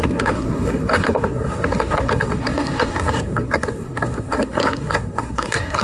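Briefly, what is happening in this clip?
Hand work at a car's heater blower motor and its wiring under the dashboard: irregular clicks, taps and light scrapes of plastic parts and a tool being handled.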